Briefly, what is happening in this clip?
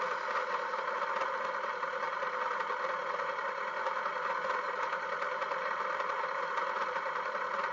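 Engine running steadily, an even droning noise that holds the same speed and pitch throughout, with no revving.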